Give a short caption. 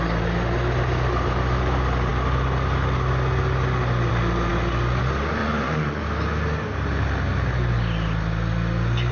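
Kubota M6040SU tractor's four-cylinder diesel engine running steadily under load as it pulls a rotary tiller through the soil.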